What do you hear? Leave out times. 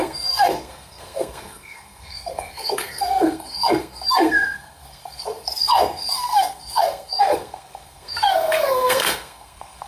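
Puppies whimpering and crying in a quick run of short, high cries, each falling in pitch, played through a laptop's speaker.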